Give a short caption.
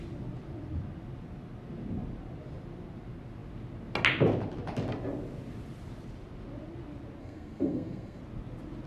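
Pool balls being struck.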